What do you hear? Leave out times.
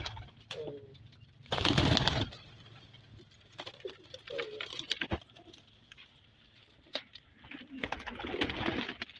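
Domestic pigeons cooing softly in a loft, with three loud bursts of wing flapping.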